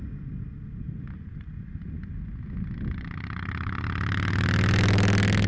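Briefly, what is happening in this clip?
A procession of motorcycles accelerating past one after another, each engine's pitch rising as it revs up through the gears.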